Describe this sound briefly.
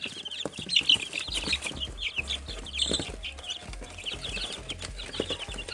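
A brood of young Australorp and Dominant cross chicks peeping continuously, many short high cheeps overlapping, with a few louder bursts.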